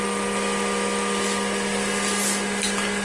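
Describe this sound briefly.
Apple Lisa computer and its external Apple ProFile hard disk running: a steady electrical hum with a motor whir.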